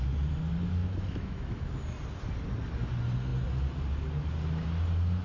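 Street traffic: motor vehicle engines running close by, a steady low hum with a faint hiss of tyres above it.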